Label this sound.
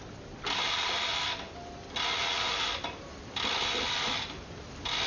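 chain hoist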